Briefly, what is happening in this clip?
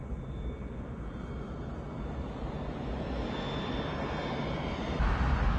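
Jet airliner coming in low overhead.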